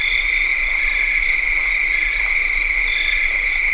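Crickets trilling in a steady high chorus at night, with shorter calls above and below it coming and going every second or so.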